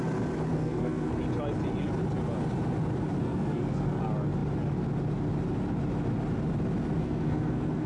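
Ski tow boat's engine running at a steady towing speed, with the rush of water from the wake and spray behind the boat.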